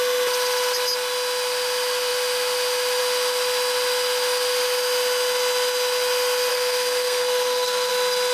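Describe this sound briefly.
Desktop CNC router spindle running at steady speed with a steady whine as a 1/8 inch metal-cutting bit mills a shallow pocket into 3 mm aluminium bar.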